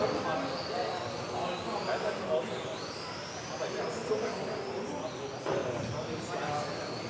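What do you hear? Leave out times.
Several electric RC touring cars racing, their motors whining at high pitch in many overlapping rising and falling glides as they accelerate and brake, over a steady murmur of voices.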